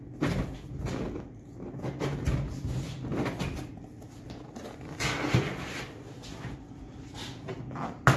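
Large corrugated plastic sheet being handled and bent open along a scored line, with irregular rustles and flexing crackles. A single sharp knock comes near the end.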